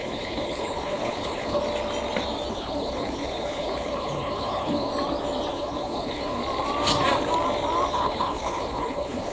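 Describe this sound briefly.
Outdoor ambience with faint bird chirping over a steady low hum.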